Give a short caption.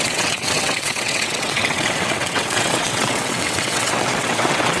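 Heavy rain falling steadily, pattering on an umbrella overhead, with runoff pouring and splashing from a roof drain spout onto a wet concrete floor.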